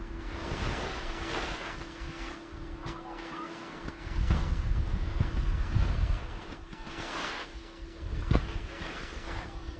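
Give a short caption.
Skis scraping over tracked snow with wind rushing across the microphone as the skier heads down a steep slope.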